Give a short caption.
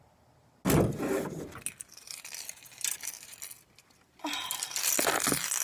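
Close clinks and rattles of fishing gear being handled in an aluminum boat, in two loud stretches.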